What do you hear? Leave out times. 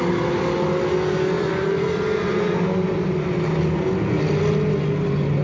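Several four-cylinder mini stock race cars running together, their engines revving, with pitches rising and falling over one another.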